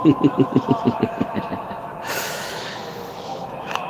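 A man laughing: a quick run of 'ha's that fades out over about a second and a half, followed about two seconds in by a short hiss.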